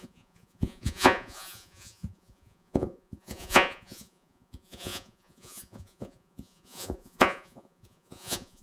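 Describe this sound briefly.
A kitchen knife slicing the skin off and cutting a swede on a wooden chopping board: irregular scrapes and cuts, with sharp knocks of the blade on the board.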